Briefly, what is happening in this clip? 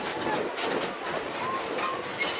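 Passenger coaches of a steam-hauled train running on the rails, heard from an open carriage window.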